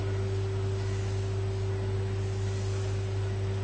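A steady low electrical hum with a fainter, higher steady tone above it, unchanging, with no other sound standing out.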